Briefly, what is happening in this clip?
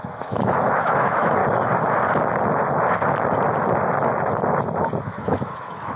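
Noise inside a moving police car.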